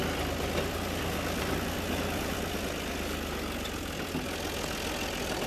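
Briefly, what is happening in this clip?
Diesel engine of a UTB 445 four-wheel-drive tractor running steadily at an even speed, with a strong low drone.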